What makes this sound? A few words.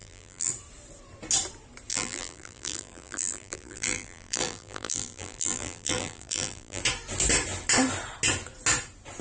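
plastic bottle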